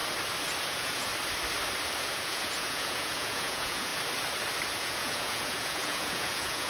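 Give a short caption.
Small waterfall pouring down a rock face into a plunge pool: a steady, unbroken rush of falling water.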